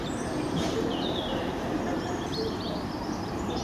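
Small birds singing, with short chirping phrases that come and go, over a steady low background noise.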